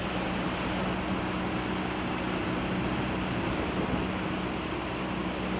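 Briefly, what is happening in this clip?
Boat's outboard motor running steadily under way, a constant low hum under the rushing hiss of water and wind.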